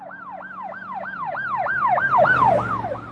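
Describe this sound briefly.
Emergency vehicle siren in yelp mode.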